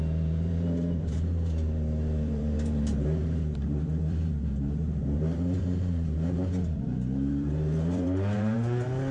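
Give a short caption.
A drift car's engine heard from inside the cabin.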